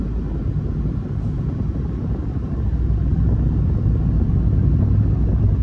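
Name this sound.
car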